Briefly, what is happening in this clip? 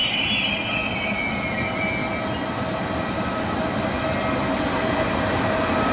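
Trenitalia E464 electric locomotive and its train rolling away on curved track.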